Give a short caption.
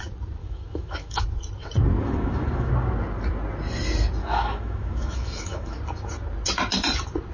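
A person chewing and slurping spicy noodles eaten with chopsticks, quiet close eating sounds with scattered small clicks and smacks.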